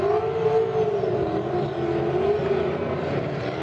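GM LS-based V8 drag car doing a burnout: the engine is held at high revs, loud, its pitch wavering up and down as the throttle is worked while the rear tyres spin.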